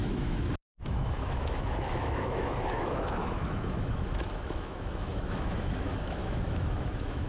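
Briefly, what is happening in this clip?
Loud wind noise buffeting the microphone of a moving bicycle.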